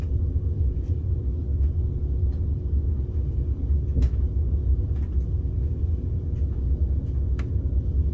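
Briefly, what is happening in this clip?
Steady low rumble of a KTX-Sancheon train running, heard inside the passenger cabin, with a faint steady hum and a few light clicks.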